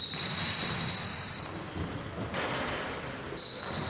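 Pickup-style basketball game in a gym: the ball bouncing and sneakers moving on the hardwood floor, echoing in the large hall.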